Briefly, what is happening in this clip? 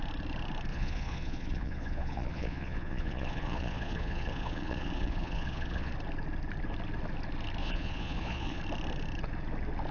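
Small outboard motor running steadily at trolling speed, with the wake churning and splashing behind the stern.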